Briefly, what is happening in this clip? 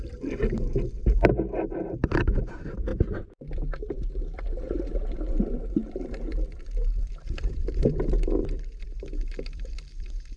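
Muffled underwater water noise from a camera carried by a swimming diver: continuous churning and gurgling of moving water, mostly low-pitched, over a steady low hum.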